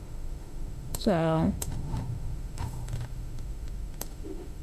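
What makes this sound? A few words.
computer mouse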